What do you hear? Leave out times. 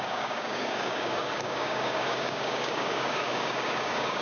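Volvo D13 diesel semi-truck engine idling steadily as it warms up after sitting for several days.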